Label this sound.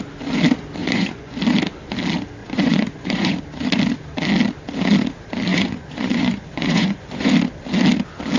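hand chain saw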